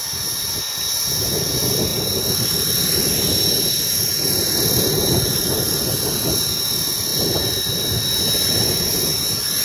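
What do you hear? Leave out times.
Align T-Rex 450 electric RC helicopter hovering, with a steady high-pitched whine from its brushless motor and rotor head.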